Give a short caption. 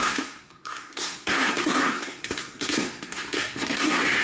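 Cowboy boots stomping on and grinding a model train house: repeated crunching, cracking and clattering of breaking thin wood and plastic pieces on a cloth-covered wooden floor, in bouts with short pauses between them.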